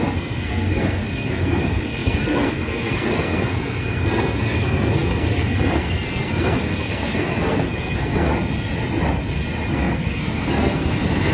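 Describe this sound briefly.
Double-stack intermodal freight train's container well cars rolling past: a loud, steady rumble with frequent wheel clicks on the rails and a thin, steady high squeal from the wheels.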